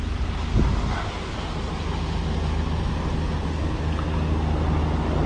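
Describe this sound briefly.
Large motor cruiser's engine droning steadily as it passes at speed, getting gradually louder.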